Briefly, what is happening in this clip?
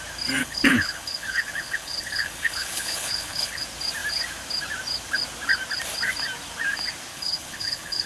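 European bee-eaters calling, short calls coming often and at irregular intervals, over an insect chirping in a fast, even pulse.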